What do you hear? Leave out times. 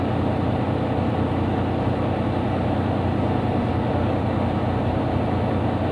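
Mercedes-Benz Citaro C2 city bus running, heard from inside the passenger cabin as a steady engine hum.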